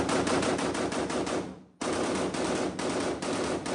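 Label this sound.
rifle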